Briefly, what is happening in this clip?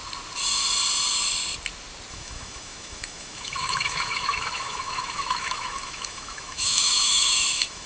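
A scuba diver's regulator breathing cycle underwater.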